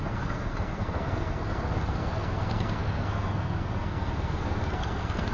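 Yamaha R15 V3 motorcycle's single-cylinder engine running steadily as the bike pulls away and rides slowly.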